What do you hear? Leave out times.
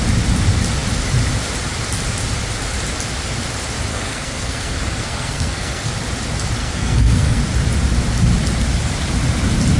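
Thunderstorm.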